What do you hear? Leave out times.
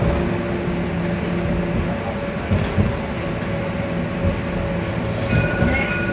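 Edinburgh tram's electric traction drive whining as the tram runs, several steady tones held over the low rumble of the car.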